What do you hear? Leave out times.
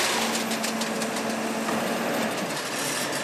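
Diesel Condor garbage truck with an Amrep HX-450 automated side-loader body. The engine revs up and down in steps as the hydraulic arm lifts and dumps a trash cart, with knocks from the arm and cart and short hisses of air.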